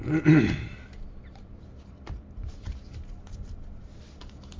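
A stack of slick chrome trading cards being thumbed through and squared in the hands, giving faint scattered clicks and light slides. A short voice sound, like a hum, comes about half a second in and is the loudest thing.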